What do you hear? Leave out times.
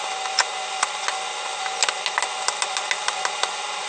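Hands kneading sticky bread dough on a wooden chopping board.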